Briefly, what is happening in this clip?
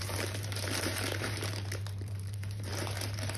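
Plastic packaging crinkling and rustling as it is handled.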